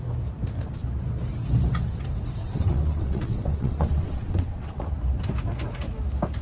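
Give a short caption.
Steady low rumble of a Shinkansen bullet train running, heard from inside the passenger cabin, with scattered faint clicks.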